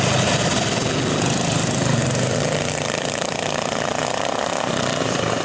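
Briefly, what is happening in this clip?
Small engines of racing garden tractors running steadily as they circle a dirt track.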